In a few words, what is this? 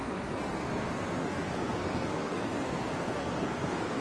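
river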